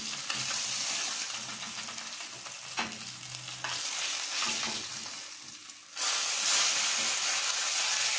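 Katla fish steaks sizzling in hot mustard oil in a pan as a spatula lifts them out, with a sharp spatula knock about two and a half seconds in. The sizzle swells suddenly about five and a half seconds in and stays louder.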